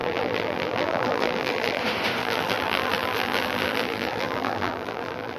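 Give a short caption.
Metal fairground swing ride clattering and rattling as it moves, a fast steady clatter of small knocks with a faint hum underneath.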